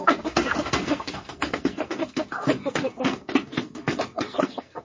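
Chickens clucking as they peck grain off a wooden coop floor, with many quick taps of beaks on the board.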